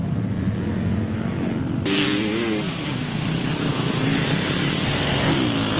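Off-road dirt bike engines running and revving, the pitch rising and falling twice as the bikes ride through.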